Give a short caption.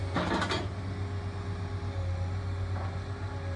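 Cat M316D wheeled excavator's diesel engine running steadily under load, with a hydraulic whine that comes and goes as the boom and bucket move and the upper structure swings.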